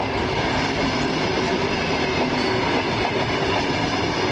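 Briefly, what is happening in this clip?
A long passenger train's coaches rolling past, their wheels clattering on the rails over a steady rumble.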